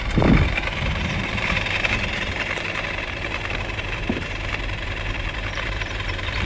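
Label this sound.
motor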